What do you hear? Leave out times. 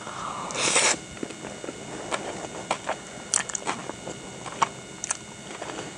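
Close-miked chewing of Hakka noodles, wet mouth smacks and small clicks.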